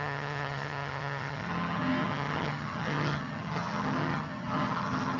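Off-road truck engine running steadily, then from about one and a half seconds in revving up and falling back about four times in short bursts.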